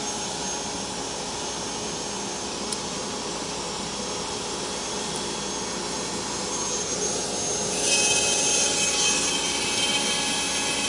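The Hitachi router spindle of a 4x8 CNC router runs together with its dust collector as a steady whine and rush of air. About eight seconds in, a louder, brighter hiss with a high whine joins in and holds.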